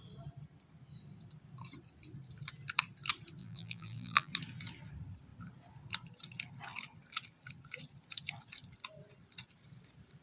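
Beagle chewing a raw chicken breast bone: a run of sharp, irregular crunches and cracks starting about one and a half seconds in, loudest early on and thinning out toward the end.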